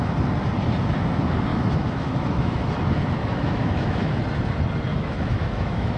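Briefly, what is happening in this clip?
A long diesel-hauled freight train of container wagons passing at speed: a steady rumble of locomotive engines and rolling wagons with wheels clattering over rail joints.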